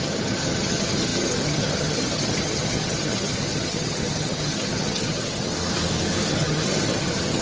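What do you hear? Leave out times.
Tomatoes and spices sizzling in a pan on a gas stove while a spoon stirs them, scraping and clinking against the pan.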